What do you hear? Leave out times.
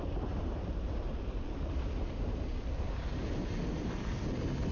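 Wind buffeting the microphone.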